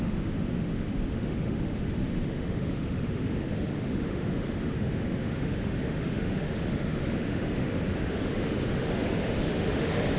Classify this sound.
Soundscapes > Nature